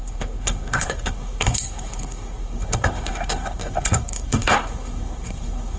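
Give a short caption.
Irregular small clicks, taps and knocks of metal parts as a vintage Turner desk microphone's metal base is handled and screwed back together.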